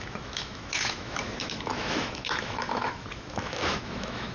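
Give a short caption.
Plastic toy trains and a toy figure being handled.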